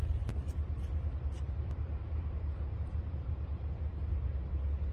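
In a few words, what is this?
rumble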